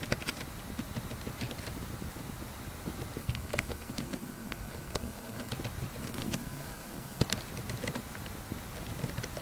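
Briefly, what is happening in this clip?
Keystrokes on a computer keyboard while typing.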